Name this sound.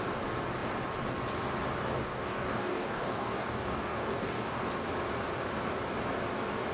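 machine shop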